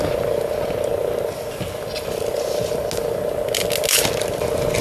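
Small wood fire burning under a bucket on a grate, with a sharp click about three seconds in and a louder cluster of snaps about four seconds in as firewood cracks or is handled, over a faint steady hum.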